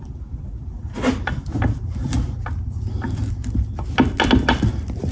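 Light metal clicks and knocks of a splined transmission input shaft and its ball bearing being worked into a cast-iron three-speed gearbox case while the gears inside are lined up: a few scattered at first, more of them near the end.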